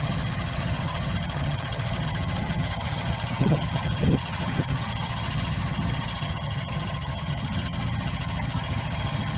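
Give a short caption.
Engine of a Beachlauncher amphibious boat launcher running steadily at low speed.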